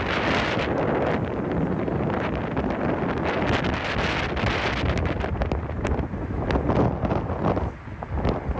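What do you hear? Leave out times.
A car idling at a stop with a steady low hum.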